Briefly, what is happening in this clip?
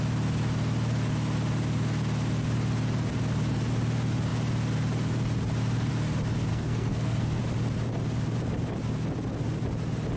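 Tow boat's engine running steadily at speed, a constant low drone, with the rush of the wake and wind noise over it.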